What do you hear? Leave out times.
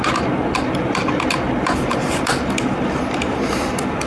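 Small screwdriver turning the battery-cover screw on the plastic underside of a toy remote control car.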